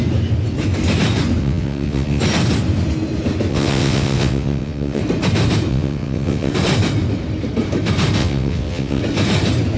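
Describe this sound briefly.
Double-stack intermodal train of container well cars rolling past close by.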